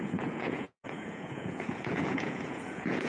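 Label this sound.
firecracker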